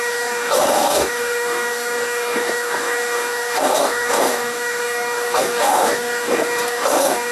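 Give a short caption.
Siruba four-thread industrial overlock (serger) machine with its motor humming steadily, broken by short bursts of stitching as the bedsheet edge and elastic are fed through.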